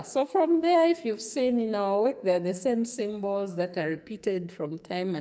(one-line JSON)
{"title": "Wayi Wayi Gallery & Studio, Livingstone, Zambia - Agness Buya Yombwe describes “Musa Ceremony”...", "date": "2012-11-13 20:55:00", "description": "… a bit later inside Wayi Wayi Gallery, Agness describes “Mbusa Ceremony”, an arranged re-staging of Agness’ and Laurence Bemba wedding (ubwinga), at once performance and research. The event initiated the artist-couple as well as many invited guests into the secret teachings of Mbusa, it married traditional women’s craft to the realm of contemporary arts and opened new channels of communication between indigenous culture, Art, ritual, performance, teaching, and life.\nShe then goes on to talk about how indigenous culture inspires her as a contemporary artist, and refers to a recording from Binga, I had played to her earlier which left a picture in her head… (it’s the recording with Luyando and Janet at BaTonga Museum about women’s initation among the Tonga people; you can find it here on the map...)", "latitude": "-17.84", "longitude": "25.86", "altitude": "955", "timezone": "Africa/Lusaka"}